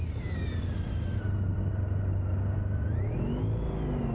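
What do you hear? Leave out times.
Honda ST1300's V4 engine running steadily at low revs.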